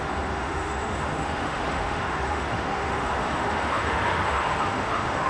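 Long Island Rail Road diesel trains running steadily, a low engine rumble with a faint steady tone over it, swelling slightly about three and a half seconds in as the train creeps closer.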